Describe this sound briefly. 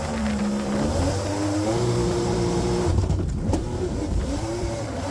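Two-stroke engine of a mini jetboat running under way.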